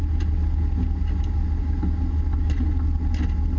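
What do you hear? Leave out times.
A fishing boat's engine running steadily at a constant speed, a strong low hum with a steady whine above it. Scattered sharp knocks and clicks come from work on deck.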